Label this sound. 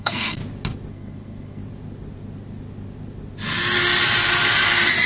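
toy car motor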